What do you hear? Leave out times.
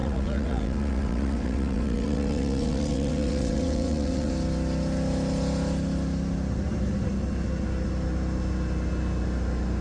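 Ford Maverick's engine heard from inside the car at freeway speed, a steady drone over road noise.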